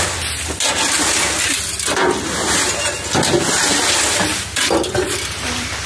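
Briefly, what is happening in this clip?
Rakes scraping and dragging wood-chip mulch out of a garden cart bed and across a flower bed: irregular scrapes, rustles and light clinks of the tines, about a dozen strokes.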